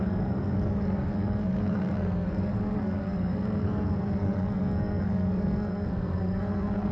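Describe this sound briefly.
Electric motors and propellers of a camera drone in flight, a loud steady hum with several overtones that waver only slightly.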